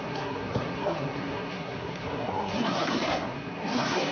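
Kitchen work sounds: utensils and cookware clattering, with a couple of louder bursts of noise about three and four seconds in.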